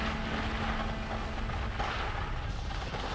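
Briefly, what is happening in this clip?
Wind rushing over the action camera's microphone as the skier moves downhill, with the hiss of skis sliding over packed snow.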